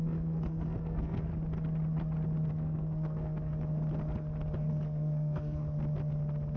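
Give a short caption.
Motorcycle engine running at steady revs while the bike is ridden on track, with wind buffeting the microphone.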